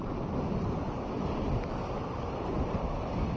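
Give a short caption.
Whitewater rapids rushing and churning close around a kayak, loud and continuous.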